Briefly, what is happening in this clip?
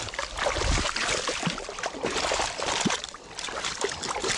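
A hooked bass splashing and thrashing in shallow water at the edge of the bank as it is landed, a rapid, irregular run of splashes.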